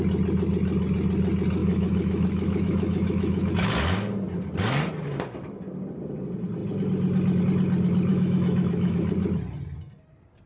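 2000 Chevy single cab pickup's engine running cold on true open headers with no mufflers: a steady idle, two quick revs with loud pops about three and a half and four and a half seconds in, then idling again until it is switched off near the end.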